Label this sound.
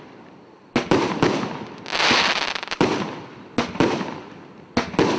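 fireworks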